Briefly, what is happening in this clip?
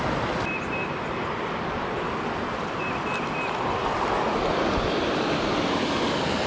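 Steady rush of high creek water flowing over and past a low-water concrete slab crossing.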